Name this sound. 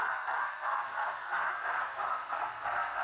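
model train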